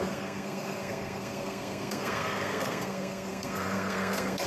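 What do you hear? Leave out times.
Paper plate making machine running.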